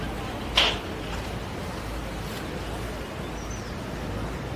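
Steady low rumble of a tour boat's engine and the water under way. Two short sharp high sounds come right at the start, less than a second apart.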